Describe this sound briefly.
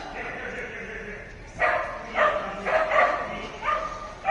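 A dog barking in repeated bursts of several quick barks, with short pauses between the bursts.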